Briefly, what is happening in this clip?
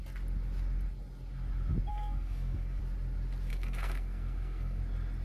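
BMW's engine idling steadily, heard from inside the cabin, with a few light clicks over it.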